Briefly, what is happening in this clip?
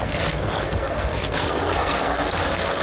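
Handheld butane torch burning with a steady hissing jet flame as it sears a steak.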